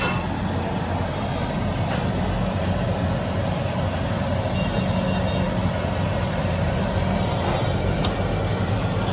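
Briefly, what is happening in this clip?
Steady hiss and rumble of battered cauliflower deep-frying in a large steel kadai over gas burners, with a few sharp clinks of the metal slotted spoon against the pan.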